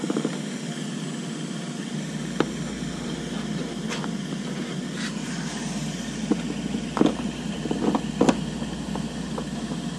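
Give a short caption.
Handling knocks and clicks as a white plastic through-hull outlet fitting is pressed and twisted into a plastic boat hull by hand.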